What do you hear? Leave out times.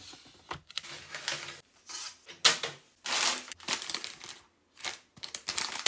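Thin plastic packaging crinkling and tearing as items are unwrapped and handled, in irregular bursts, with occasional knocks of boxes and items being set down.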